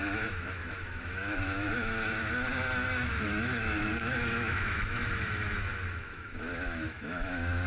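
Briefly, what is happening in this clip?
Enduro dirt bike engine ridden hard through single track, its revs rising and falling constantly as the throttle is worked, with a couple of brief sharp ticks over it.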